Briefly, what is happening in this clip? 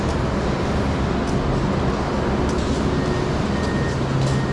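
Steady low mechanical rumble and hum, with a few faint clicks.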